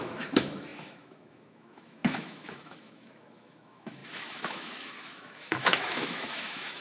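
Sneakers smacking down on a hard floor as a person lands a jump from a flight of stairs, followed by two more sharp knocks. Later comes a longer rustling and scuffling as the leaves of a potted plant are grabbed and shaken.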